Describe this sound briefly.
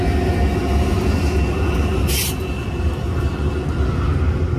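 Diesel-electric freight locomotives, a BNSF GE AC4400CW leading, rolling past close by with a steady low engine rumble.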